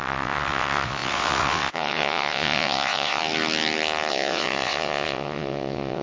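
A rushing wind-like noise on the microphone, then after a sudden cut about one and a half seconds in, the steady drone of two North American Harvard radial-engined propeller trainers flying past in formation. The pitch falls slightly as they pass.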